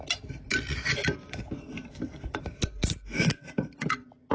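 A utility knife blade clicking and scraping against the pull tab of an aluminium hard cider can as it is levered up, then the can cracking open with a short fizz about three seconds in.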